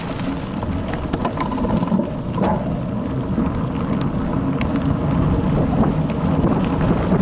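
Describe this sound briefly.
Bicycle riding over a leaf-covered forest dirt trail, heard from a camera mounted on the bike: tyres crunching through dry leaves and the bike rattling, with many small clicks.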